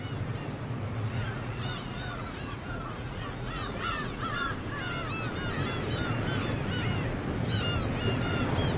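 A flock of birds calling over one another, many short arched calls repeating throughout, with surf washing on a beach underneath.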